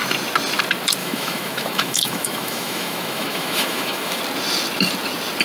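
A person chewing a soft-baked oatmeal raisin cookie with the mouth closed: faint, scattered small wet clicks, with a slightly louder cluster about one and a half seconds in.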